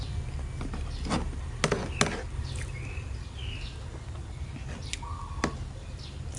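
A metal spoon stirring and scooping through a tray of wet spicy salad, with a few sharp clinks and scrapes as it knocks against the tray.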